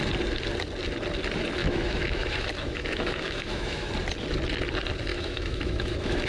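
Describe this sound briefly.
Wind buffeting the microphone of a camera on a moving gravel bike, with the steady rumble of the tyres rolling on the trail.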